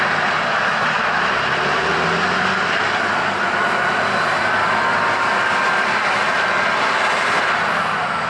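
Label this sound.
tractor engine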